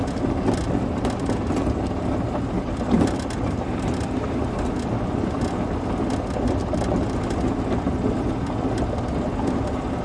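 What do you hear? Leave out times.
Yamaha golf cart driving along a gravel lane: a steady running noise with the tyres crunching and crackling over loose gravel.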